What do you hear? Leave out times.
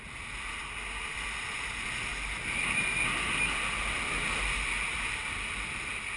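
Wind rushing over the microphone of a paraglider pilot's camera in flight, swelling and fading in gusts.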